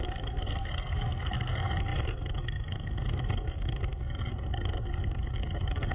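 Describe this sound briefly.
Engine of a Predator 400-class dirt-track race car, heard from an onboard camera, running hard at racing speed. It holds a steady, loud drone throughout.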